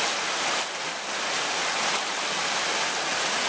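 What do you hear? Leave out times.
Small rocky brook babbling steadily as water spills down a low cascade over stones.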